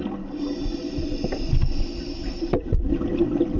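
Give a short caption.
Scuba regulator breathing underwater.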